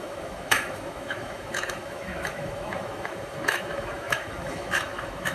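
Scissors snipping through a taped-down cloth: a string of sharp, irregularly spaced clicks as the blades close, several in a few seconds.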